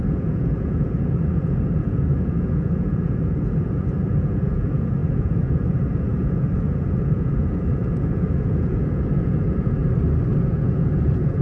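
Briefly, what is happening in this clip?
Airbus A319 jet engines and airflow heard inside the passenger cabin as a loud, steady rumble.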